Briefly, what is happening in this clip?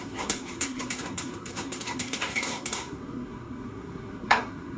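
A spoon scraping and clinking inside tin cans as thick condensed cream of chicken soup is spooned out into a plastic mixing bowl: clusters of quick taps and scrapes with short pauses between, and a few single louder knocks.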